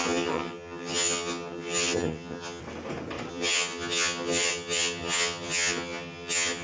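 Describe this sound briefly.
Ratchet wrench clicking in short strokes as the nuts holding the front strut's top mount are backed off.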